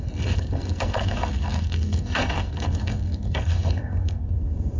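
Hand pop-rivet gun being squeezed on a rivet: a run of sharp clicks and crackles, with one much louder snap about halfway through, typical of the rivet's mandrel breaking off as the rivet sets.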